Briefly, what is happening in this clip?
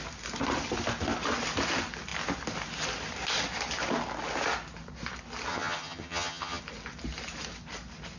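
Paper, tissue paper and a thin cardboard box crumpled and pressed flat by hand: irregular crinkling and crackling in bursts, with short pauses between them.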